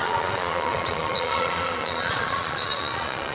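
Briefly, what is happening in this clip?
Indoor volleyball rally in a large hall.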